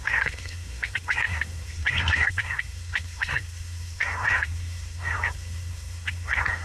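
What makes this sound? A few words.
quail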